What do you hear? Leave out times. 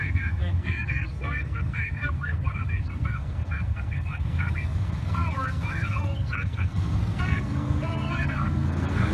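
Drag-racing gasser cars' engines: idling at the starting line.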